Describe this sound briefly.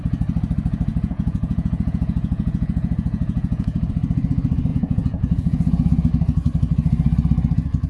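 Kawasaki W800's air-cooled parallel-twin engine idling through stainless headers and reverse-cone megaphone slip-on mufflers with no baffles fitted.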